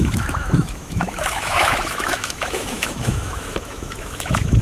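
Water splashing and sloshing, with a burst of hiss about two seconds in, scattered clicks, and wind rumbling on the microphone.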